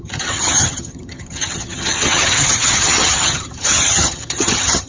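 Soft rustling, crinkling noise with a few faint knocks near the end.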